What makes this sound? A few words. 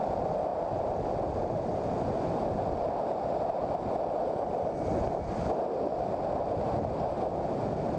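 RC plane motor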